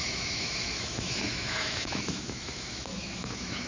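Garden hose spraying water onto a window air-conditioner unit as it is washed out: a steady hiss of water with a few sharp clicks.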